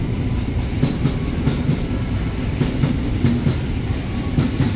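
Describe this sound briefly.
Container freight wagons rolling past close by: a steady heavy rumble of steel wheels on rail, with frequent clacks as the wheels cross the rail joints and a brief high squeal now and then.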